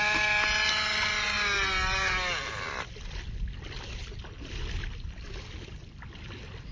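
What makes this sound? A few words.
CO2 motor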